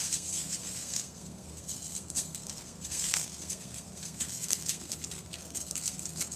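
Thin plastic wrapping crinkling and crackling in quick, irregular clicks as it is handled and cut away from a camera.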